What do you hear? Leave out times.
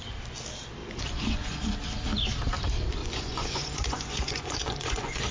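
Kitchen knife slicing through a salmon trout on a wooden cutting board: the blade scrapes and rasps along the skin and bones, and taps and clicks against the board.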